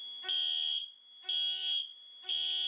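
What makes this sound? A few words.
fire alarm horn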